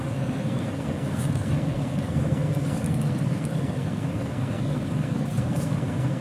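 Steady low background hiss, with a few faint light clicks of a steel spoon touching a steel plate as tempering is spread over soft dhokla, and a sharper click at the end.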